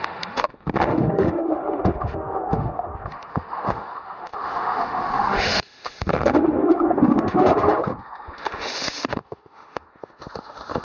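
Muddy water sloshing and gurgling around a handheld action camera as someone wades through a pool, in two loud surges with short hissing splashes. Knocks and rubbing from fingers handling the wet camera run through it.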